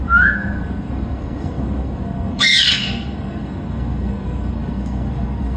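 A parakeet calls twice: a short call about a third of a second in, then a louder, harsh squawk just before three seconds in.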